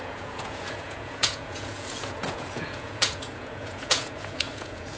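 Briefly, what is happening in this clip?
Cardboard boxes and wrapped packages of printer paper handled on a shelf by a gloved hand: paper and cardboard rustling and scraping, with a few sharp knocks.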